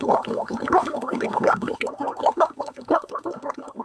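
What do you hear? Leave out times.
A faint steady water hiss.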